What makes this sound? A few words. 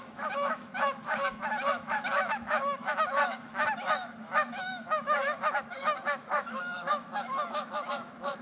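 goose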